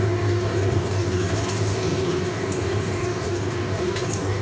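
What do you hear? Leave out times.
Flour-coated fish pieces frying in hot oil in a stainless steel wok.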